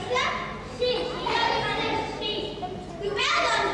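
Children's voices speaking lines in a large, echoing hall, with one louder, rising exclamation about three and a half seconds in.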